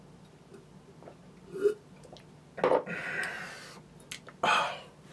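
A man's throat and breath sounds after a long drink: a short gulp about one and a half seconds in, then several loud, breathy, burp-like exhales.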